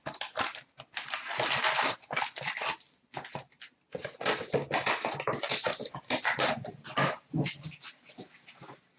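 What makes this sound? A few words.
card pack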